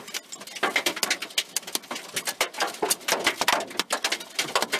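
Golf-ball-size hail, driven sideways by the wind, striking the car in a dense, irregular clatter of sharp knocks, several a second, heard from inside the car.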